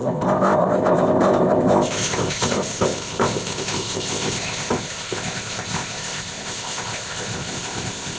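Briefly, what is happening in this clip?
Tabletop wet grinder running, its stone rollers turning in the steel drum and grinding soaked idli rice.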